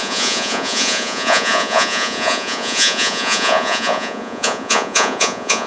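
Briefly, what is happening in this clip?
A utensil stirring and scraping a thick margarine-and-flour roux around a metal frying pan, a steady scraping.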